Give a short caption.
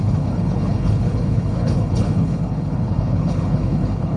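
Engine and road noise from inside a moving vehicle, steady throughout. A few brief sharp sounds cut in.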